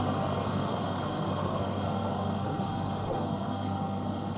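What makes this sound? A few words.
tractor engine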